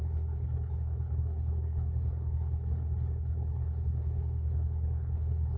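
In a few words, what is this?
hum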